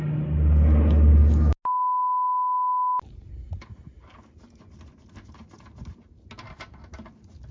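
A low rumble for about two seconds, then a single steady 1 kHz beep lasting about a second and a half that starts and stops abruptly. After it come light, irregular metallic clicks and rattles of a socket being worked on a wheel's lug nuts.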